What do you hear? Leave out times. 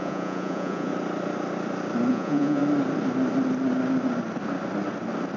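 KTM RC 200 single-cylinder motorcycle engine running under way, buried in strong wind rush on the helmet-mounted microphone, with the engine note shifting now and then.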